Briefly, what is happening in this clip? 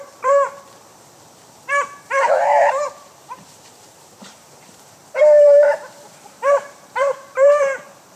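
Beagle baying on a rabbit's scent trail.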